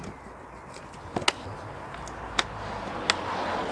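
Air filter housing clips being snapped shut on a BMW M57 diesel's air box: four sharp clicks, two in quick succession about a second in, then two more about a second apart.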